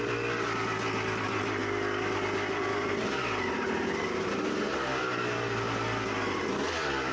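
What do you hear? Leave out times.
Suzuki RM250 two-stroke single-cylinder dirt bike engine with an FMF exhaust, being ridden.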